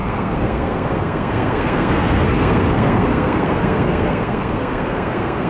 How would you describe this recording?
On the shore with some strong wind and breaking waves, freezing cold and no other people around. Binaural recording with Sennheiser Ambeo Smart Headset, flurry wind shield (like regular headphones), iPhone 8 plus, Voice Record Pro.